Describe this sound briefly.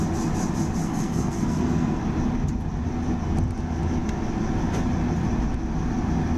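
Steady hum and rumble of an Iyotetsu 700-series electric train standing at a station, heard from inside the driver's cab.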